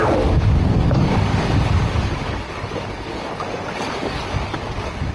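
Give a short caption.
Humpback whale blowing at the surface.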